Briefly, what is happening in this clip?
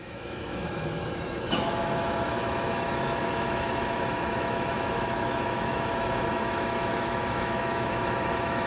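Mori Seiki SV-500 vertical machining center running under power: a steady machine hum with a few steady tones.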